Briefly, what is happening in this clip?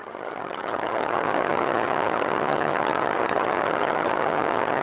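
Flowing river water.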